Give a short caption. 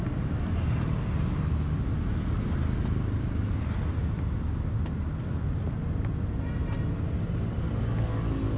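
Steady road traffic noise, with irregular sharp knocks of a cleaver chopping and shaving the husk of a young green coconut on a wooden block.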